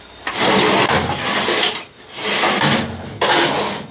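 A drawer being slid open and shut, twice, each stroke lasting about a second.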